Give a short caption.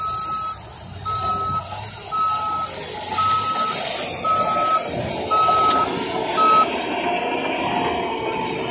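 Sugarcane harvester and the tractor hauling its cane trailer running in the field: a steady machine din.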